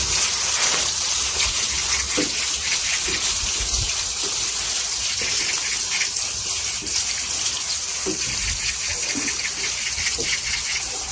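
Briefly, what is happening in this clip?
Mountain stream water running and splashing, a steady rushing sound.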